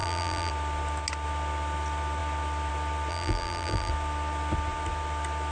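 Steady electrical hum on the recording, with one sharp click about a second in and a few soft low knocks later.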